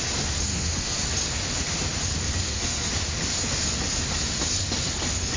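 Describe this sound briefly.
Freight train of open-top gondola wagons rolling past at steady speed: a continuous rumble of steel wheels on the rails, with irregular clicking as the wheelsets cross rail joints.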